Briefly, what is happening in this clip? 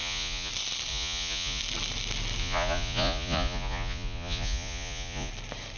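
Oyaki buns sizzling steadily in hot oil in a nonstick frying pan.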